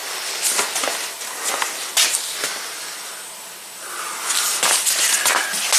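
A few faint, scattered clicks and scuffs over quiet room tone, dropping to near silence around three and a half seconds in.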